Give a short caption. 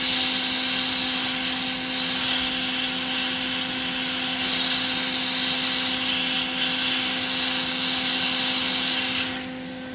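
Hot air rework station blowing a steady hiss of hot air, melting the solder to lift a chip off a circuit board, over a steady low hum.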